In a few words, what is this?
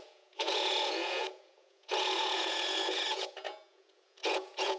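cordless drill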